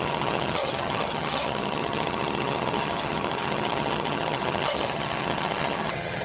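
John Deere 2038R compact tractor's three-cylinder diesel engine running steadily as it drives the 270B backhoe, digging and lifting a bucket of soil.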